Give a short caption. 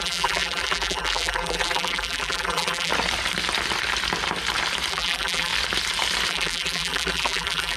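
Shishamo frying in shallow oil in a small pan.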